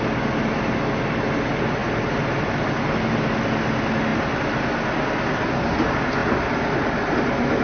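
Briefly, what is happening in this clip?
Kato crawler excavator's diesel engine running loudly with a steady tone.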